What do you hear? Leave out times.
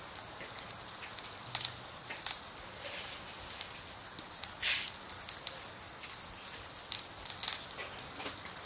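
Cooking fire crackling in a brick-sided stove: a steady low hiss with frequent sharp pops and snaps.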